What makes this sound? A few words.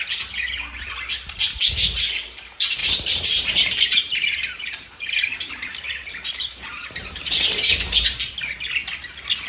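budgie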